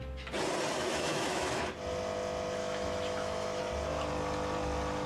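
Siemens bean-to-cup coffee machine brewing. A loud whirring rush lasts about a second, then comes a steady pump hum with a few held tones while the coffee pours, and it stops just before the end.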